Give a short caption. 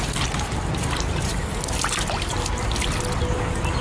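Water trickling and dripping, with a few small clicks, over a steady low rumble.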